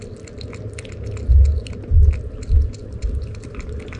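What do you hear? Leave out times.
A kitten crunching dry kibble: many small crisp clicks.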